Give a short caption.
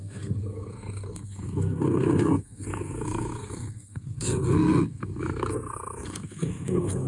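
Domestic tabby cat purring contentedly while being stroked.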